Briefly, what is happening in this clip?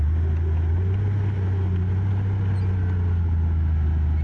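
Small crawler bulldozer's diesel engine running steadily under load.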